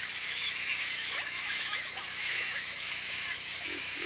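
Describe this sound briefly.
Short, low animal calls.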